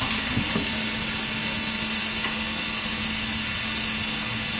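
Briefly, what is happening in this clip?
Steady hiss with a thin high whine and a low hum underneath, like electrical or recording noise.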